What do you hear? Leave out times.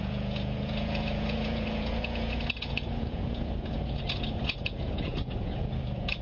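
A Lexus LX570 race truck's 5.7-litre V8, heard inside the cab, runs hard, its note climbing again and again as it accelerates. Over it comes a constant clicking and rattling racket from the King shocks at the rear.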